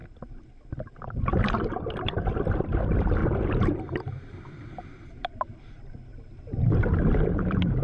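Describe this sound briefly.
Scuba diver breathing through a regulator underwater.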